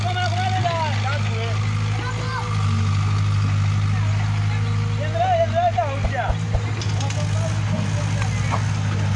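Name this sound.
excavator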